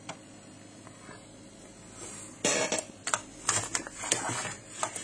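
Amiga 1200 computer starting up just after power-on: a quick, irregular run of sharp mechanical clicks and ticks begins about halfway in and lasts a few seconds.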